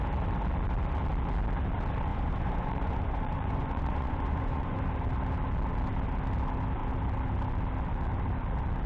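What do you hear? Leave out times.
Rotary engine and propeller of a Dyke Delta airplane, heard loud inside the cockpit as a steady drone.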